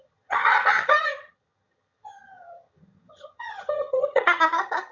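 Girls laughing: a loud, high, wavering laugh about half a second in, then a run of rapid rhythmic laughter from about three and a half seconds in.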